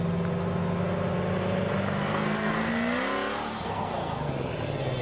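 Supercharged LT4 V8 of a 2017 Corvette Z06, with a stage 3 cam, Kooks headers and the catalytic converters deleted, accelerating from a roll. Its note rises steadily as the car approaches, then drops in pitch as it passes about three seconds in.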